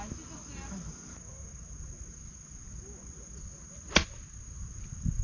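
Insects chirring steadily in a constant high tone, with a single sharp click about three-quarters of the way through.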